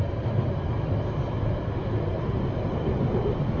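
Subway train running, heard from inside the carriage as a loud, steady rumble of wheels and track.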